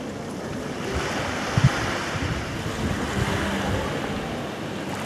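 Gentle sea surf washing below, with wind gusting on the microphone. A short low thump comes about one and a half seconds in.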